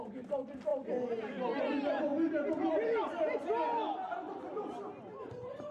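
Several voices shouting over one another at once. The shouting grows louder about half a second in and eases off near the end.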